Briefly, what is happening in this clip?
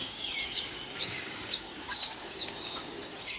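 Infant macaque screaming: repeated high-pitched cries that rise and fall.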